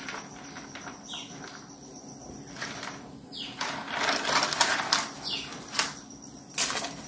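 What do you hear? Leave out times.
A hand sloshing and splashing in a plastic basin of water while grabbing live forest crabs, in a string of short, irregular splashes.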